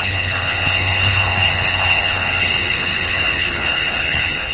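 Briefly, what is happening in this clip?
Lindsay PalmControl AirGraver, a pneumatic engraving handpiece, buzzing steadily as its graver cuts shading into a metal plate.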